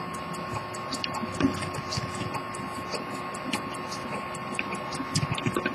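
Edmond Mathey-Tissot minute-repeater pocket watch ticking faintly and rapidly. A sharper click comes about one and a half seconds in, and a few more clicks and knocks come near the end.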